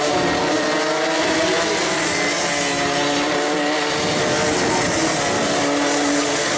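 Several two-stroke racing kart engines running hard on track at once, their pitch shifting up and down as they take the corner, loudest as the pack draws near toward the end.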